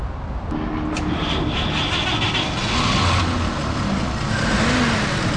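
The original inline six-cylinder engine of a 1950 Chevrolet 3500 pickup running, heard from the open engine bay. Its revs rise and fall gently a few times in the second half.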